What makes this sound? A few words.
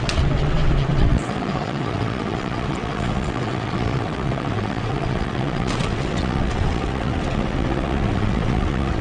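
background noise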